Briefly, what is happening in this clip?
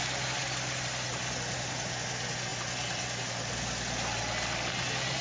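Bullnose Ford Bronco's engine running at low, steady revs as the truck crawls through a muddy trail.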